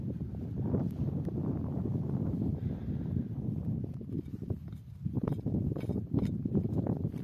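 Wind rumbling on the microphone, with crunching footsteps in snow coming close in the second half.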